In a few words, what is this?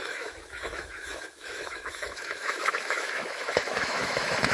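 duck splashing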